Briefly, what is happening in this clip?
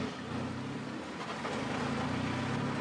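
Car exhaust recorded right at the tailpipe while driving at low speed, the engine note rising and falling with throttle.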